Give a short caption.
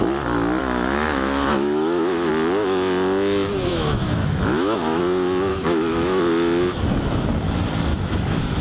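Dirt bike engine heard from on board, its pitch climbing and dropping again and again as the rider works the throttle and shifts on a motocross track.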